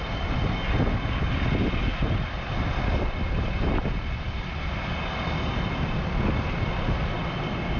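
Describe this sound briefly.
Fire apparatus engine running steadily, a constant mechanical drone with faint steady high tones above it.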